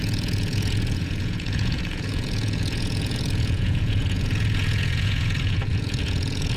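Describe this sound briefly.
Cruiser motorcycle engine running while riding, with the rush of wind on the open bike.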